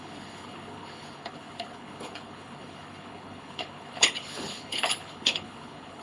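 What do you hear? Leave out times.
Workshop handling noise: a few sharp clicks and knocks.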